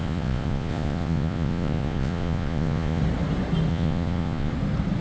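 Steady low rumble of a busy commuter rail station concourse, with faint voices of people passing.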